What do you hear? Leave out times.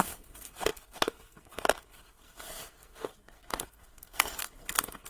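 Frosty white ice being bitten and chewed: a dense, irregular run of crackling crunches.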